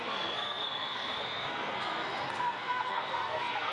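Hall din at a volleyball tournament: many voices talking and calling over each other, with balls thudding on the courts and a sharper knock about two and a half seconds in.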